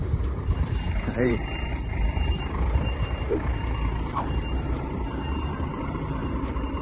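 A vehicle's reversing alarm beeping in a high, thin tone, starting about one and a half seconds in, over a steady low rumble of truck engines.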